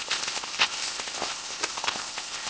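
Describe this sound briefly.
Freezing rain falling on deep snow and snow-covered deck surfaces: a steady, dense crackle of many fine ticks.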